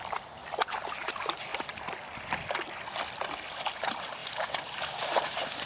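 A borzoi splashing through shallow pond water, wading and then leaping. The splashes come as many short, irregular slaps of water.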